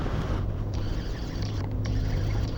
Sound effects > Other mechanisms, engines, machines
20250515 1547 camera phone microphone
recording, atmophere